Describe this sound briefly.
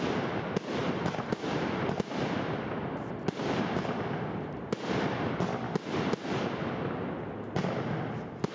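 Aerial fireworks display: a rapid, dense run of shell bursts, bang after bang with echoing rumble between them.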